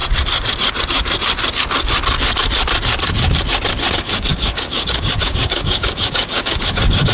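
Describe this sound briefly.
Bucksaw with a Bahco 21-inch dry-wood blade cutting deep into a thick fallen tree trunk, in steady back-and-forth strokes.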